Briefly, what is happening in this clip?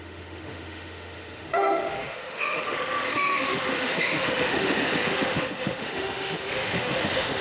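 Amtrak passenger train hauled by a GE Genesis diesel locomotive approaching.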